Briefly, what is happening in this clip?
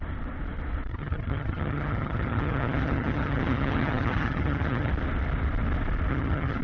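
Motorcycle riding at speed: a loud, steady wind rumble on the bike-mounted camera's microphone with the engine running underneath.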